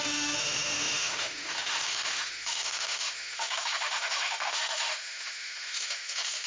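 Plasma cutter cutting through the steel wing of a Mazda MX-5, a crackling hiss with many sharp clicks, broken up towards the end as the cut panel comes free.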